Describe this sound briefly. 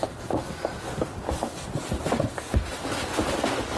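A cloth rag rubbing and wiping the inside of a plastic litter box, with scattered light knocks of the box being handled and turned.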